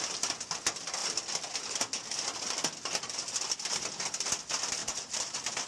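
Heavy hail coming down: a dense, steady clatter of countless small hailstone hits.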